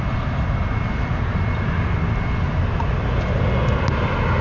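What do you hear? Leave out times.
An airplane passing low overhead grows steadily louder, with a steady high whine and a sweeping, phasing hiss.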